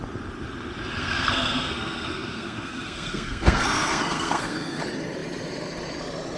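Street traffic noise, with a vehicle passing and a steady low rumble. A single sharp knock a little past the middle is the loudest sound.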